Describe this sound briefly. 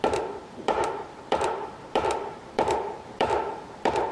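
Repeated blows struck into a joint of a round-pole timber frame, each with a short ringing knock. A run of about nine, a pause with two single blows.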